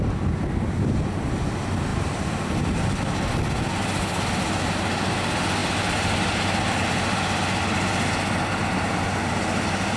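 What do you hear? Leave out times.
Claas Lexion 670 Terra Trac combine harvester running steadily under load while threshing soybeans: a constant engine drone under the rush of the threshing machinery.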